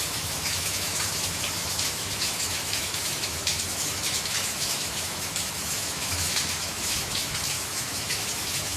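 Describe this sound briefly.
Rain falling steadily on garden leaves and a wet paved yard: an even hiss made of countless small drop strikes.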